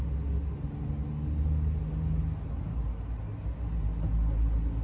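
Steady low rumble of road traffic with an engine hum under it.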